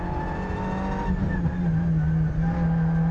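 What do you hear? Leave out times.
Citroën Saxo N2 rally car's four-cylinder engine at racing speed, its note climbing and dropping through gear changes and corners.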